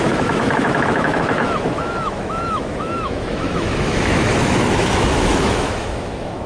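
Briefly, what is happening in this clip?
Ocean waves surging in slow swells on the sea.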